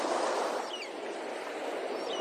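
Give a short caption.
Steady rushing of wind and water.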